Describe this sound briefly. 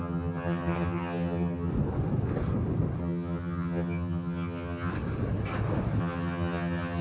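Steady, loud low rumble of road traffic heard from a moving motorcycle riding among heavy trucks: engine and road noise.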